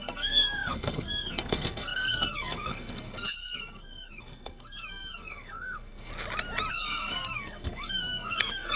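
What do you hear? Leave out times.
A litter of newborn kittens, eyes still closed, mewing over and over in thin, high calls that each rise and fall in pitch, several crying at once. They are hungry kittens crying to be fed.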